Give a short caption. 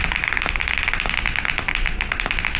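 Mr. Suit TKL mechanical keyboard typed on fast, with Holy Boba tactile switches lubed with Tribosys 3203, a polycarbonate plate, full foam and PBT keycaps giving a dense run of muted clacks.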